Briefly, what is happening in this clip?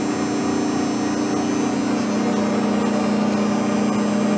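Leblond Regal engine lathe running under its three-phase electric motor, giving a steady machine hum.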